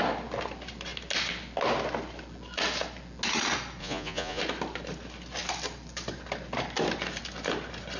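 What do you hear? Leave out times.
Trading-card hobby box and foil packs being handled and torn open by hand: an irregular run of sharp rips, crinkles and cardboard knocks.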